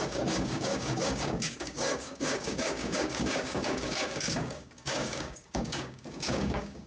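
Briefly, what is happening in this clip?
Handsaw cutting through a thin wooden sheet in quick back-and-forth strokes.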